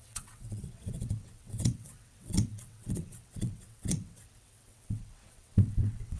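Large tailor's shears cutting through dress fabric in a series of snips, about two a second, with a short pause after about four seconds. Near the end comes a louder knock as the shears are set down on the table.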